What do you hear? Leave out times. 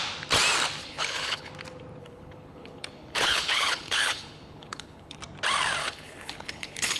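Cordless impact driver hammering in about ten short bursts as it runs bolts out of engine brackets, with light clicks and clatter of parts in between.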